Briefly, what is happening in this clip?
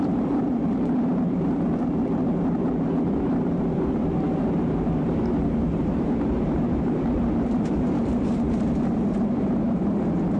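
Airbus A321 jet engines heard from inside the cabin while taxiing.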